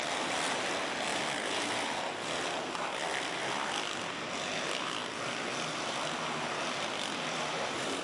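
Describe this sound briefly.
Several supercross motorcycles racing on a dirt track inside a large arena, their engines revving up and down over and over, each rise in pitch following the next.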